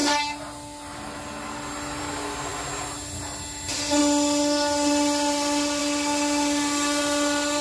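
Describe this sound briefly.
CNC router spindle whining at a steady pitch while its bit cuts into a board.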